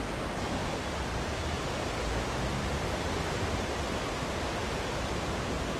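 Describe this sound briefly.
Steady rushing noise of a river in flood, running fast and high beneath a bridge, with an uneven low rumble underneath.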